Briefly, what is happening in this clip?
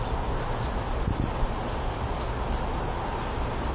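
Steady high-pitched drone of insects, faint.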